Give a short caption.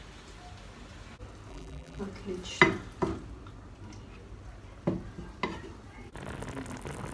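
A wooden spatula knocking and scraping against a ceramic bowl and a frying pan as cream sauce is scraped into the pan of turkey and stirred in.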